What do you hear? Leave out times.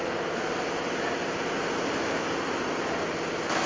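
Factory-floor din of multi-head embroidery machines running: a steady mechanical whirr with a few held hum tones.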